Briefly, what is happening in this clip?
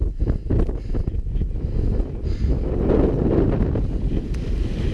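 Wind buffeting the camera's microphone: a loud, gusty low noise.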